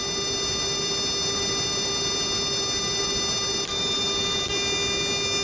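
Steady cockpit hum and whine of a parked Boeing 737-800 with its APU running, several fixed tones held level; two faint clicks about three and a half and four and a half seconds in.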